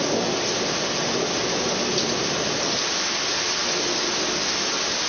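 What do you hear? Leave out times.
Steady rain hiss.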